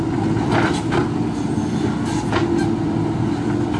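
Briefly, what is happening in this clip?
JCB backhoe loader's diesel engine running steadily under load while its backhoe bucket digs and prises rock out of a bank, with irregular clanks and cracks of stone and steel bucket striking rock.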